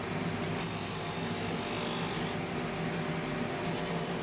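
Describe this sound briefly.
A shoe finishing machine's motor runs steadily with a constant hum while a leather outsole is pressed against its spinning rotary sandpaper disc, scraping off the grain surface.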